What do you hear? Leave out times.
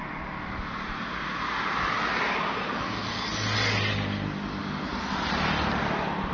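Road traffic passing close by: cars and motorcycles going by one after another, the tyre and engine noise swelling and fading several times.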